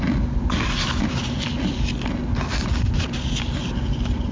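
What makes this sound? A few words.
cornstarch crunching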